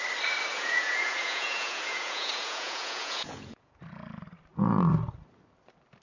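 A steady hiss with a few faint, short high chirps, then, after a cut about three and a half seconds in, European bison grunting: a low grunt followed by a louder, longer one.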